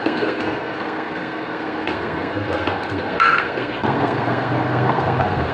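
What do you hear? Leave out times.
Steel ladle stirring thick pumpkin curry in a pressure cooker pot: soft squishy stirring with about five sharp metal clinks of the ladle against the pot.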